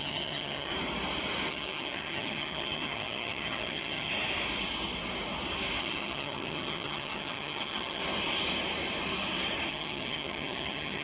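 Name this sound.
jet engine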